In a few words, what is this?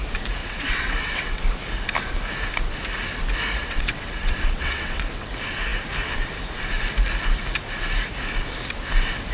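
breathing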